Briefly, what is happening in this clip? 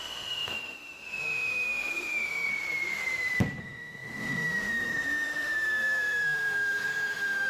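Firework castillo burning.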